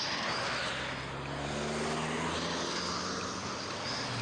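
Road traffic: cars driving past on the road, a steady rush of tyre and engine noise with a low engine hum that comes in about a second in and strengthens near the end.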